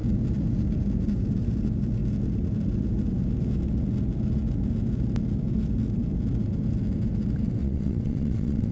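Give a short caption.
Jet airliner cabin noise in flight: a steady low rumble of engines and rushing air, heard inside the cabin.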